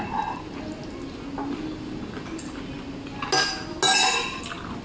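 A metal spoon clinks twice against a dish, about half a second apart, near the end. Faint eating sounds come before the clinks.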